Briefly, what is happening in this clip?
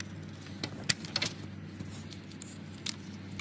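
Glow plug electrical connectors being pulled off their plugs by hand. There is a handful of sharp plastic clicks and small rattles.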